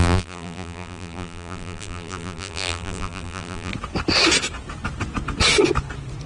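German Shepherd dog giving three short breathy huffs, each falling in pitch, with quiet between them. A loud noisy sound cuts off abruptly in the first half-second.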